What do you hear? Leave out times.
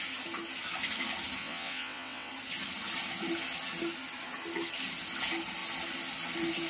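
Cold water running steadily from a bathroom tap into the sink, with occasional splashes as it is used to rinse the face after a shave.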